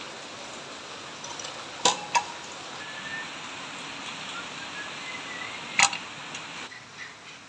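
Sharp knocks of metal parts as the washing machine's spin-dryer motor is worked loose and lifted out: two close together about two seconds in and one about six seconds in, over a steady hiss.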